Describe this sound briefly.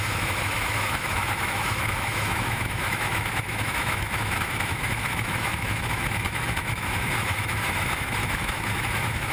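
Steady loud wind noise rushing over a skydiver's camera microphone in freefall, after exiting the aircraft.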